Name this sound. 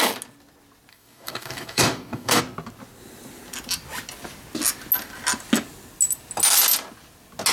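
air blow gun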